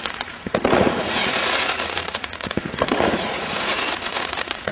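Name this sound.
firework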